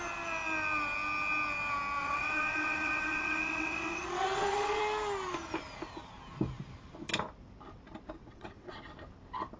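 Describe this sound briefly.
Dremel rotary tool with a small wire wheel whining steadily at high speed, scouring hardened grease varnish and corrosion out of an outboard's steering pivot tube.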